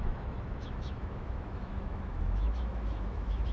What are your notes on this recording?
koepenicker, ufer, bank, river, fluss, spree